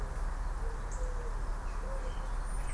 Plymouth, UK - Near playground, Kinterbury Creek